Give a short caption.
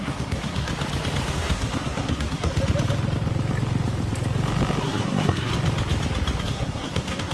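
Single-cylinder engine of a Cambodian walking tractor (kou yun) running steadily with a rapid, even thudding as it pulls a trailer over a rough dirt track.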